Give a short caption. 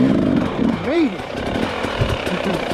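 Dirt bike engine running at low revs, its pitch wavering up and down as the throttle is worked over slow, technical trail.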